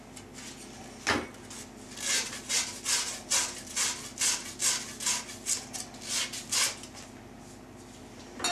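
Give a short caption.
Metal tools and copper plumbing fittings being handled: scattered clinks and knocks.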